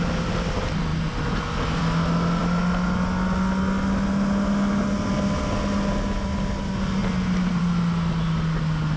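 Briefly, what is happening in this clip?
A vehicle engine running steadily and loudly.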